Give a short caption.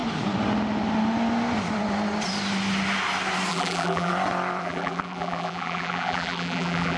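Hill-climb race cars accelerating hard up a mountain road, one car after another, each engine revving up and dropping at every gear change.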